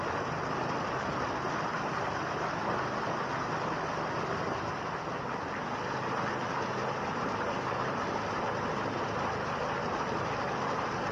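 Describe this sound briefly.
A strong jet of water from a water truck's fire hose pouring and splashing steadily into a partly filled above-ground pool, with a steady engine hum beneath it.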